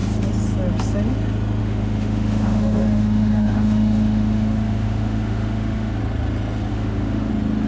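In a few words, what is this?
machine hum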